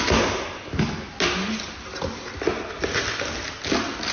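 Cardboard delivery box being cut open with scissors and its flaps pulled back: a run of irregular taps, scrapes and light thuds.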